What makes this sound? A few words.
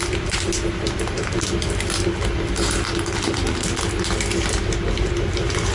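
candy wrapper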